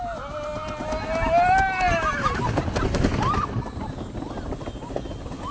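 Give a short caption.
Long drawn-out whoops from riders sliding down a tubing hill: one held on a single pitch.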